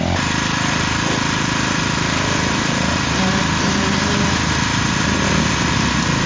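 Enduro dirt bike engine running at fairly steady, low revs. The sound changes abruptly about half a second in.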